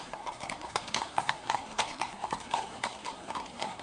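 Hoofbeats of several ridden horses moving over a dirt arena: an uneven run of sharp clip-clops, several a second.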